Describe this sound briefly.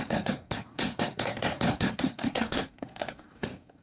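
Plastic packaging crinkling and tearing in several bouts with short pauses: the shrink-wrap seal on a plastic candy jar being peeled off, and the plastic-wrapped peanut bars rustling as they are handled and tipped out.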